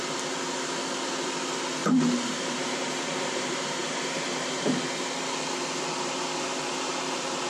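Benchtop solder fume extractor fan running steadily. Two brief knocks cut through it, a louder one about one and a half seconds in and a softer one about four and a half seconds in.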